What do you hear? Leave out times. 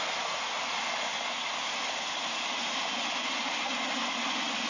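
ÖBB Railjet passenger coaches passing: a steady rumble and rush of wheels on rails.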